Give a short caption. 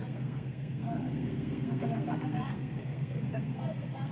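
Offroad buggy's engine running steadily at idle.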